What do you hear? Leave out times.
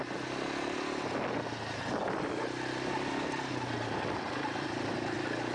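ATV (quad) engine running while riding, its pitch rising and falling repeatedly as the throttle is worked.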